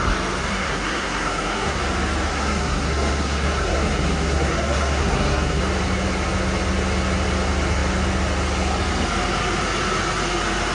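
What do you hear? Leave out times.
Carpet extraction machine's vacuum running steadily while the cleaning wand is drawn over the carpet, sucking up water in a continuous rushing hiss over a low hum.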